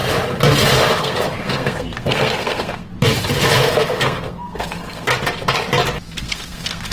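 Clatter of work at a snack-bar counter: irregular clinks and knocks of dishes and utensils, with a short beep about halfway through.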